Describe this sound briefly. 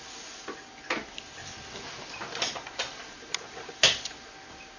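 Scattered clicks and knocks, about half a dozen, from the camera being handled and moved, over a faint steady hum.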